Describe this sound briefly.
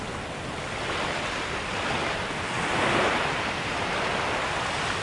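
Small sea waves breaking gently and washing up a sandy beach.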